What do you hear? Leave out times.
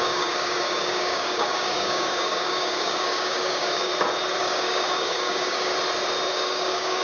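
VonShef electric hand mixer running at a steady speed with a constant whine, its beaters whisking egg and sugar in a glass bowl.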